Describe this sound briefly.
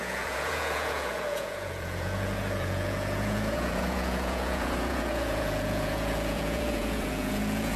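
Toyota Hilux SR5's 2.8 diesel engine labouring and revving up and down as the pickup climbs loose dirt in four-wheel-drive low range.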